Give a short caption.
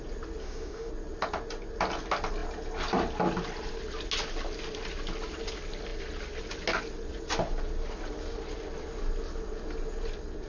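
Water running from a handheld shower head into a plastic basin and over a wet poodle's coat, steady throughout, with a few short sharp splashes scattered through it.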